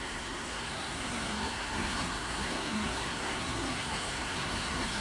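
Creality Ender 3 Pro 3D printer running mid-print: a steady fan hiss, with a few brief rising-and-falling whines from the stepper motors as the print head moves.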